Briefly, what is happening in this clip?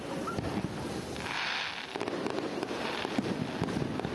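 Fireworks display: aerial shells bursting one after another in a continuous mix of booms and crackling pops.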